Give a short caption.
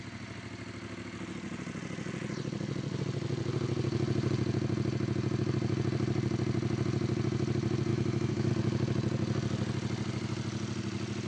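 Aprilia Caponord 1200's 1197 cc 90-degree V-twin with an Arrow titanium exhaust starting.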